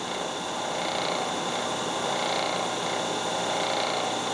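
Vertical milling machine running steadily, its spindle turning a cutter against a metal part clamped in the vise.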